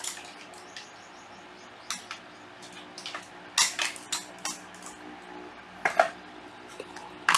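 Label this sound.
clatter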